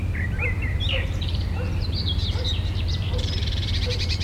Winkhauser Tal, Deutschland - essen, winkhauser tal, under trees
Unter Bäumen im Naturschutzgebiet Winkhauser Tal. Der Klang der Vögel an einem sonnigem, leicht windigem Fühlingsmorgen. In der Ferne ein Ambulanzwagen, Hunde und eine vorbeifahrende S- Bahn.
Standing under trees at the nature protection zone winkhauser valley. The sounds of the birds at a mild windy, sunny spring morning.
Projekt - Stadtklang//: Hörorte - topographic field recordings and social ambiences
Essen, Germany